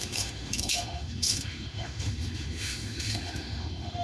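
Salt sprinkled onto cut raw fish pieces in a metal bowl: scattered light ticks of grains landing, over a low steady hum.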